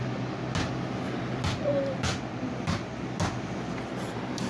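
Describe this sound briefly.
A small basketball being dribbled on a hard floor: about six bounces at uneven intervals.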